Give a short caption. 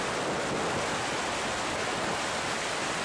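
Loud, steady rush of freefall wind blasting over a skydiving camera's microphone.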